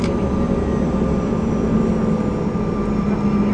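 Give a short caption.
Inside an airliner's cabin during landing: steady engine and air noise with a low hum that slowly falls in pitch.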